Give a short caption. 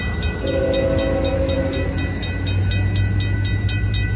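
Railroad crossing bell ringing rapidly and steadily as the flashing-light signal activates and the gates come down.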